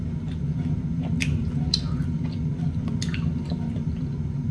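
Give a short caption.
A person quietly chewing pepperoni pizza, with a few short wet mouth clicks and smacks, over a steady low hum.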